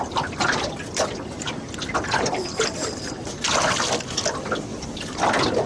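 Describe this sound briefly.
Water splashing and dripping around a landing net as a hooked flathead is scooped out beside the boat: irregular splashes and drips.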